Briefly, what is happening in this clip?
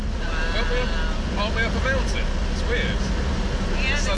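McLaren 570S Spider's twin-turbo V8 running at a steady cruise with the roof down, under a heavy rumble of wind and road noise.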